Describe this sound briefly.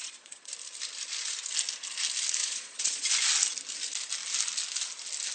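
Thin plastic glove crinkling and panko breadcrumbs crunching as rice balls are rolled by hand in egg and breadcrumbs.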